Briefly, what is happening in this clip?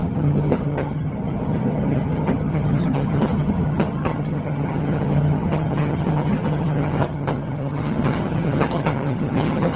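Passenger train rolling slowly, a steady rumble from the carriage with irregular clacking of the wheels over the rail joints.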